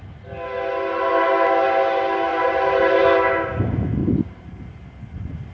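Air horn (a K5L) on a GE CW44AC freight locomotive sounding one long chord of several steady notes for about three seconds as the train approaches, cutting off near the middle. A brief low rumble follows about three and a half seconds in.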